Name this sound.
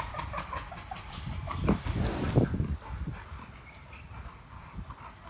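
dogs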